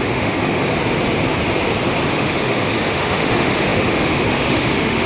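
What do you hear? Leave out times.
Ocean surf breaking and washing up a sandy shore.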